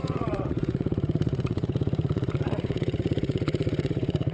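Dirt bike engine idling, with a steady, rapid, even pulse.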